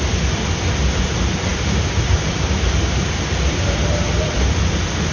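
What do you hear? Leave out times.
Steady rushing of a waterfall splashing onto rocks close by, with a strong low rumble under it.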